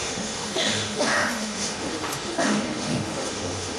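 Audience members coughing, a few short coughs about a second apart and again near three seconds, over the low murmur of a quiet hall.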